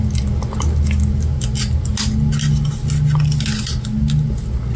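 Utility knife blade cutting and picking at layered paper, freeing cut-out pieces: faint, scattered small clicks and scratches. A faint steady low hum runs underneath.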